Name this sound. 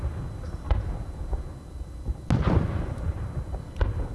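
fireworks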